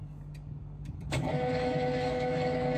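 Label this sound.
tap changer motor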